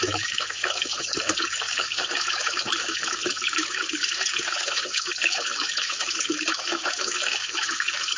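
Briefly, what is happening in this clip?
Water trickling steadily into a garden pond.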